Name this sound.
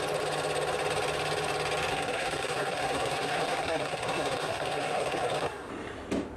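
metal lathe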